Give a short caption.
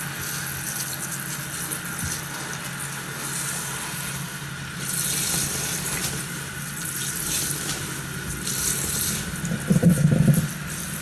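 Tap water running steadily onto a long foam sponge soaked in dish soap as hands squeeze and rinse it in a sink, with wet squishing from the sponge.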